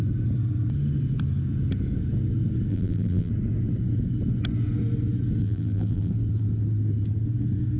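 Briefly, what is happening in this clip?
Two-stroke snowmobile engine running under way at a fairly steady speed, heard from on board the sled.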